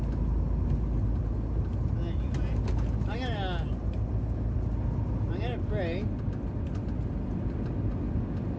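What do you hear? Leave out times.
Semi truck's engine and road noise heard inside the cab while driving, a steady low rumble.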